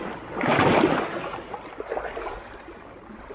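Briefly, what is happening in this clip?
Sea waves washing and splashing against a rocky shore.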